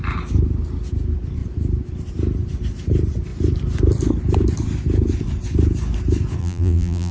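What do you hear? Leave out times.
Domestic cat purring steadily close to the microphone, a continuous low rumble, with light rustles of fur as its head is stroked.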